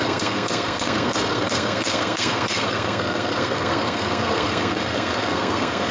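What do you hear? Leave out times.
Steady rushing noise.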